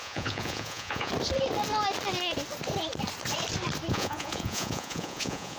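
Indistinct voices, with frequent knocks and rustling close to the microphone.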